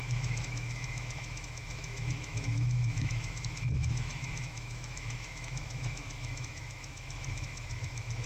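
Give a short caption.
Barn owl moving and feeding in a wooden nest box.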